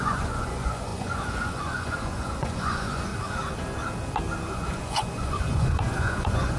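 Crows cawing in short, repeated calls over low outdoor rumble, with several sharp clicks in the second half.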